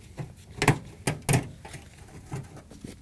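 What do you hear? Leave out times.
A quarter-inch nut driver backing screws out of a refrigerator's sheet-metal rear access panel: scattered light clicks and scrapes of the tool on the screws and panel.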